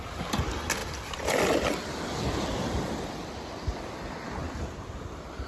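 Two light knocks, then a splash about a second in as a toy car drops into water, over steady wind noise on the microphone.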